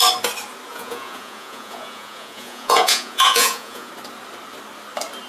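A serving spoon knocking and clinking against a pressure cooker and a serving bowl as chickpea curry is ladled out: two knocks at the start, a quick run of about four around the middle, and one more near the end.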